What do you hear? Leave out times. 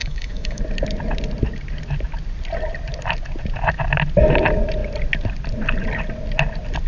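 Water movement heard underwater in a shallow coral tide pool, with many small sharp clicks scattered through it and three much louder snaps.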